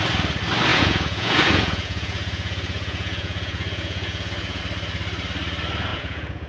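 Honda Vario 125 scooter's single-cylinder four-stroke engine running. The throttle is blipped twice in quick succession about half a second in, then the engine runs steadily and eases off slightly near the end. This happens during a throttle-position-sensor reset, with the idle speed not yet set.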